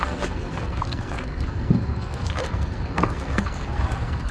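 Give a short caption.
Water splashing and dripping at the side of a boat as a small hooked catfish thrashes at the surface and is lifted out of the river, with short irregular splashes over a steady rush of flowing water.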